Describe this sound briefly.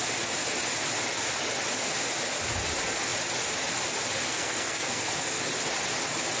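Steady rush and splash of water pouring in a sheet from a stone-wall water feature into a plunge pool whose surface is churning.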